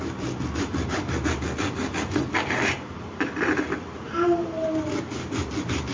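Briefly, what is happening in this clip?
Serrated knife sawing through a tomato onto a bamboo cutting board: quick, even back-and-forth strokes in two spells of slicing.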